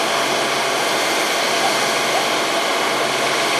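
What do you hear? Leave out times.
Heavy diesel engine running steadily at a distance, a low hum under a constant hiss.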